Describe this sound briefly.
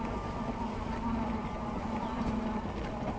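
A 750-watt, 48-volt fat-tire e-bike being ridden over grass at about 11 to 15 mph: a steady hum with a higher whine from the motor and 26x4-inch tyres over a rush of wind noise.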